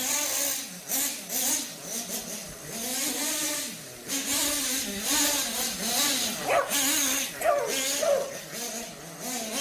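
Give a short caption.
Small glow-fuel (nitro) engine of a Kyosho FO-XX GP RC car being driven around, its pitch rising and falling with the throttle.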